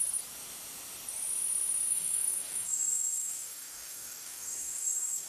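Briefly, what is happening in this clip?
Bandsaw blade cutting steel angle iron, a high-pitched squealing ring over a hiss of cutting.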